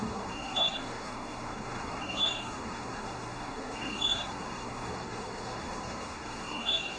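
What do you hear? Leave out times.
Fujitec traction elevator car descending with a steady running hum.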